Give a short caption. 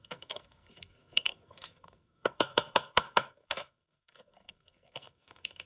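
Wooden toy parts being handled and worked on a hardwood workbench: scattered light wooden clicks and knocks.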